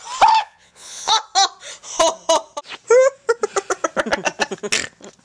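A girl laughing hard in repeated fits, breaking into a quick run of short laughs near the end.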